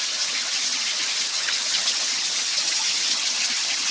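Spring water trickling and dripping off a mossy rock ledge onto wet stones and pebbles: a steady splashing hiss with many small drops ticking through it.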